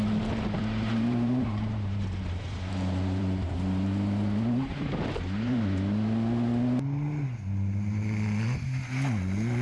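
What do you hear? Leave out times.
Ariel Nomad 2's turbocharged four-cylinder engine being driven hard on a gravel rally stage, revving up through the gears and dropping back again and again as the driver lifts off and brakes for bends.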